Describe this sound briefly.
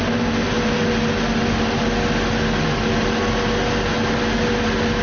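Inside a ZiU-683B articulated trolleybus under way: a steady electric hum with two constant tones, one low and one an octave above, over the even rumble of the ride.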